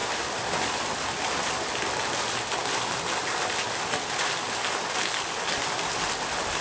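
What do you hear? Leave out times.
Pond fountain jet splashing steadily back down onto the water: a constant hiss of falling water.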